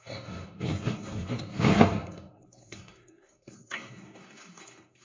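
A metal sliding bolt on a wooden double door drawn back with a long scrape, loudest about two seconds in, then the door pushed open with a few short knocks.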